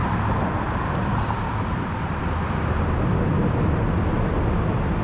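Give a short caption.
Steady outdoor background noise: an even hiss with an uneven low rumble underneath, with no distinct events.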